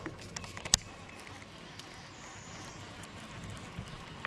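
Abu Garcia Max baitcasting reel after a cast: a sharp click about a second in, then the lure being reeled back with small ticks from the reel.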